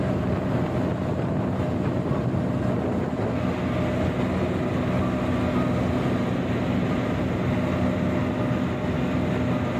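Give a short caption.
Tractor engine running steadily at racing speed, heard from the tractor itself.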